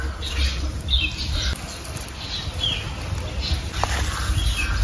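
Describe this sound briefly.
Hands squeezing and mashing boiled potatoes with spices in a steel bowl, with a few short bird calls over a steady low rumble.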